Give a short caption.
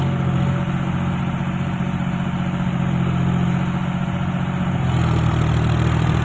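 John Deere 5050D tractor's three-cylinder diesel engine running steadily while pulling a rotavator through the soil, its note shifting a few times.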